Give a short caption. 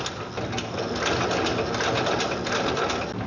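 Industrial shoe-stitching machine sewing through a boot's insole and sole layers: a fast, even clatter of needle strokes over a steady motor hum.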